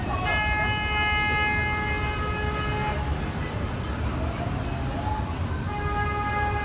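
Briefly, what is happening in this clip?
Car horns honking in long, held blasts over steady street traffic noise, at least two horns of different pitch: drivers held up behind a stopped car in the lane.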